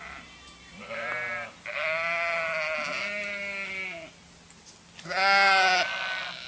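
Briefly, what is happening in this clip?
Sheep bleating over and over.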